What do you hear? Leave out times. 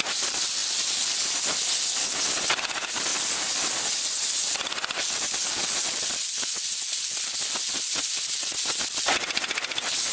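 Gas torch flame hissing steadily as it heats the rusty steel of an old tram rail.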